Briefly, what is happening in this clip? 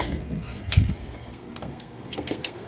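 A door being opened and pushed shut.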